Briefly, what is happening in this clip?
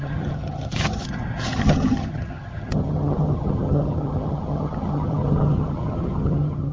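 Wind rushing over a moving camera's microphone as it follows a snowboarder through deep powder, a steady low rumble mixed with the hiss of the board and sprayed snow.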